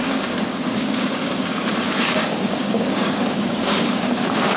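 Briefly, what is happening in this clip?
Water boiling in a stainless-steel pot packed with fresh cassava leaves, a steady hiss and bubbling. A few sharp clicks come through it.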